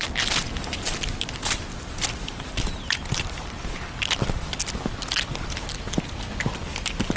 Russley, Christchurch, New Zealand - Soggy walking in suburbia
Rainy day, walking on soggy floor, recorded using a Zoom H4n